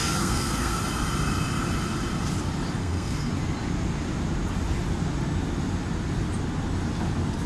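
Yoro Railway 600 series electric train standing at the platform, its equipment running with a steady low rumble. A faint tone fades out in the first couple of seconds.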